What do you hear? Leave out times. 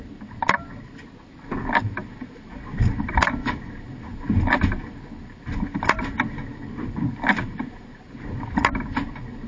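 Waves slapping against the hull of a drifting sportfishing boat.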